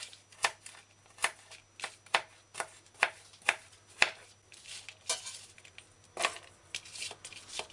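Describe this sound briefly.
Kitchen knife dicing hard coconut meat on a plastic cutting board.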